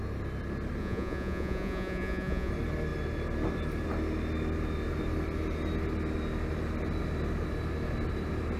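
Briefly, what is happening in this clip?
Can-Am Outlander 570 ATV's V-twin engine running steadily under way.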